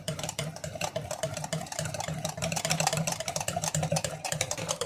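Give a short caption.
A whisk beating flaxseed batter in a glass bowl: a fast, steady run of clicks against the glass.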